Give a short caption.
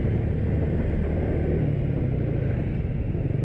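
Motor scooter engine running steadily at low speed with road and wind noise, heard from the rider's position as it moves through slow town traffic, other motorcycles running nearby.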